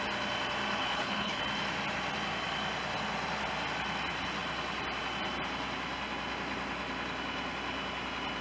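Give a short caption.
Diesel engine of a Mack aerial tower fire truck running steadily, with a steady high-pitched whine over the engine note.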